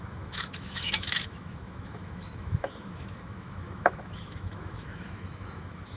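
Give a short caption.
Scattered light clicks and clinks of small aluminium relics set down into a plastic tub of oxalic acid solution, knocking against each other and the tub, with small splashes of the water. A low steady hum runs underneath.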